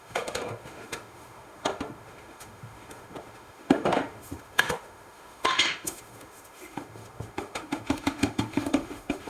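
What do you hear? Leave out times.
Metal paint can being pried open with a screwdriver: sharp metallic clinks, knocks and scrapes as the lid is worked loose and lifted off. Later comes a rapid run of light clattering taps.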